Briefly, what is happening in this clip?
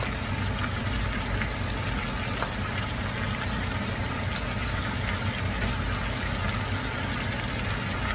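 Pork chunks and sliced onion sizzling in a hot non-stick wok: a steady frying hiss with fine crackle, over a low steady hum.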